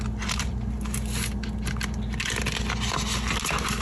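Paper banknotes and a cash envelope being handled: light rustling, crinkling and soft taps, getting busier in the second half and ending with one sharper crinkle, over a faint steady hum.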